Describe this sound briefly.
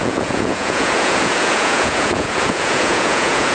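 Surf washing up a sandy beach, a steady rushing hiss with wind buffeting the microphone.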